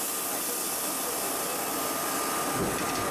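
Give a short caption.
Budd-built R32 subway train running through a tunnel: a loud, continuous rumble and rush of wheels on rail.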